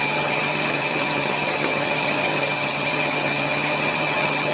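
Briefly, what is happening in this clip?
Vacuum pump running steadily, a hum with several steady tones and a high hiss, holding vacuum on a resin infusion bag.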